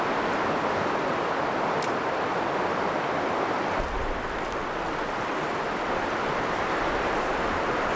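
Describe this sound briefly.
Creek water rushing over a riffle.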